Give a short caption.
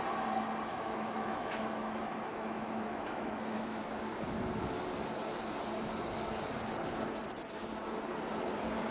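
Kintetsu limited express electric train pulling out of the station.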